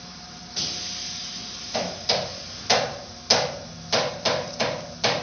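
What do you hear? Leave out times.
Automatic car wash equipment heard from inside the car.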